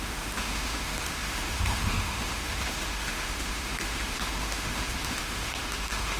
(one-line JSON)
{"title": "Warburg Nature Reserve, Bix Oxon - Tawney Owls in the gentle Rain", "date": "2021-01-31 05:10:00", "description": "I've been able to spend a wonderful lockdown daily exercise walk at this nature reserve close to my home over the last year (lucky me). Frequent visits have been accompanied by aeroplanes, other visitors, cars arriving and leaving and other Androphony. Last night it was gently raining and the Owls performed in a way that sounded more like an orchestra, got to say, being in that place for a couple of hours each day in silence has helped me big time mentally with the C19 effect of lockdown. Pluggies into a Tascam with handmade hard foam add-ons.", "latitude": "51.58", "longitude": "-0.96", "altitude": "114", "timezone": "Europe/London"}